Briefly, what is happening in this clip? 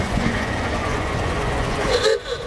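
Parade cars rolling slowly past with engines running, amid steady crowd chatter.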